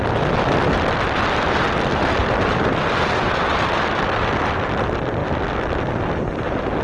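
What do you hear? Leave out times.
Wind rushing over the camera microphone and skis sliding on packed snow during a downhill ski run.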